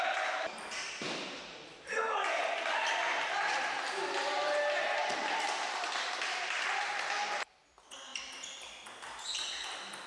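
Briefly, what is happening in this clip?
Table tennis ball clicking off bats and the table in rallies, over steady voices talking in the hall.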